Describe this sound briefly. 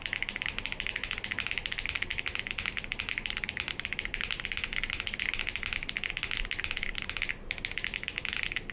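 Fast, continuous typing on a custom Glacier 80 mechanical keyboard with lubed Holy Panda tactile switches on a polycarbonate plate, GMK keycaps and Durock stabilisers: a dense stream of keystroke clacks with a few short pauses.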